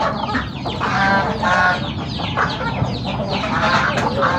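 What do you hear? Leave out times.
Flock of chickens clucking continuously while feeding, with many small clicks of pecking on the floor.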